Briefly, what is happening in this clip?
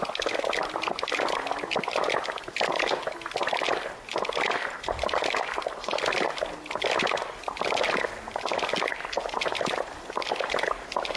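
Spectators clapping in a dense, steady patter, the claps falling into a more even rhythm in the latter half.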